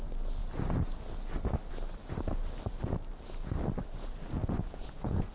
sonopoetic path, Maribor, Slovenia - walking poem
deep snow, walk, steps, sounds of winter clothes, spoken words